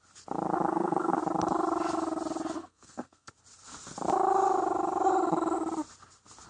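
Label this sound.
dog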